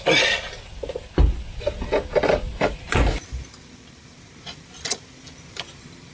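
Workshop handling noise: clatter and knocks of tools and wood being moved about on a bench, with two heavy thumps about a second and a half apart, then only faint clicks.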